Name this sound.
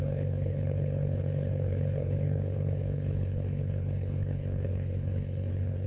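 car exhaust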